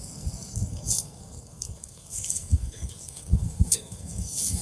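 Metal grill tongs clicking and scraping against a charcoal grill's grate as raw pork belly strips are moved and laid out. There are a few short scrapes and clicks over a low, uneven rumble.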